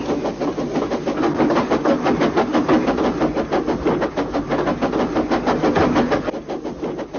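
Battery-powered toy Thomas the Tank Engine running along plastic toy track, its small motor and wheels making a fast, even clicking rattle that eases slightly about six and a half seconds in.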